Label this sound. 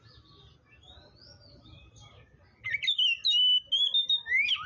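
magpie-robin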